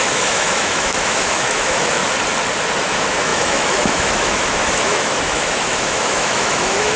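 Small lake waves lapping and washing onto a sandy, pebbly shore: a steady, even hiss, with a few faint ticks.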